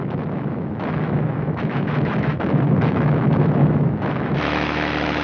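Dense crackle of gunfire and blasts over a low engine drone. About four and a half seconds in, it cuts abruptly to the steady drone of a WWII piston aircraft engine.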